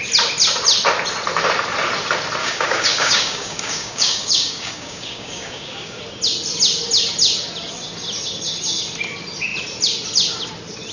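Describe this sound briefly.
Outdoor ambience of birds calling: short, high chirps repeated in quick clusters of two to four.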